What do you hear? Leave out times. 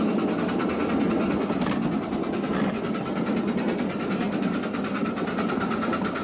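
Ride-on miniature railway train running along its track: a steady rumble and clatter of the wheels and running gear on the rails.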